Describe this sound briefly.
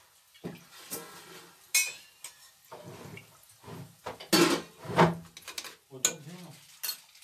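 Wooden spatula stirring and scraping spice masala frying in a non-stick kadai, with a light sizzle and repeated knocks of the spatula against the pan.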